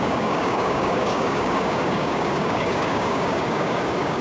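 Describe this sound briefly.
Soyuz-2.1b rocket's engines at liftoff.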